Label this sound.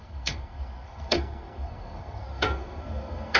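socket wrench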